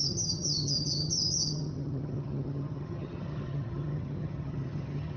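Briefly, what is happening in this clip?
Caged white-eye (khuyên) singing: short high chirps.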